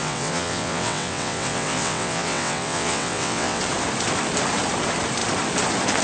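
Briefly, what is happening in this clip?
Steady rain falling: an even hiss with many single drop ticks running through it, at a constant level.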